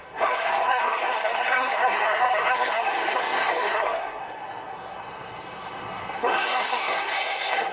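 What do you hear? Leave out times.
Diesel locomotive multi-chime air horn sounding a series of long blasts, each a chord of several tones, over a low rumble.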